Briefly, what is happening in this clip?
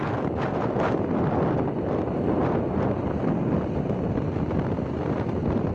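Wind rushing over the microphone of a phone carried on a moving motorbike: a steady, fairly loud rush of noise with no clear engine note.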